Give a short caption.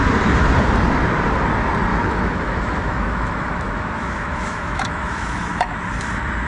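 Road traffic running steadily.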